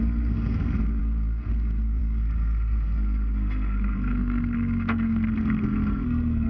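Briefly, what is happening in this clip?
The UCAR race car's four-cylinder engine, heard on board, running at low revs on the cool-down lap, its pitch rising and falling a little with the throttle.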